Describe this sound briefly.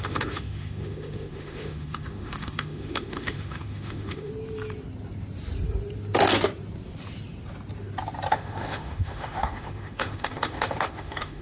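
Small plastic toy trucks being handled and turned over in the hand: scattered light clicks and rattles.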